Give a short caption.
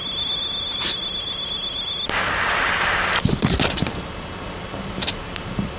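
3D pen's filament feed motor whining as it extrudes PLA: a steady high-pitched tone with a faint flutter.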